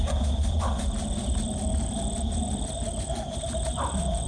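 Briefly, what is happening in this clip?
Night insects, crickets among them, calling steadily in fast high pulses and a thin high tone, over a low rumble.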